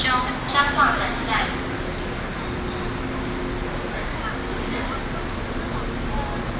Taipei, Taiwan - Taipei Main Station
Train broadcasting, walking in the Railway platforms, Sony PCM D50 + Soundman OKM II
中正區 (Zhongzheng), 台北市 (Taipei City), 中華民國, 29 June